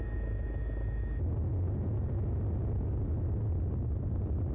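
Helicopter engine and rotor noise heard from on board, loud and steady. About one and a half seconds in, the high steady whine drops out and a heavier low rumble takes over.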